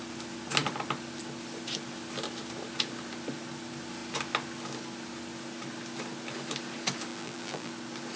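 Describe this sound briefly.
Light, irregular clicks and taps of small drone frame parts, a 3D-printed TPU camera mount and frame plates, being handled and fitted together by hand, with two sharper ticks late on. A steady low hum runs underneath.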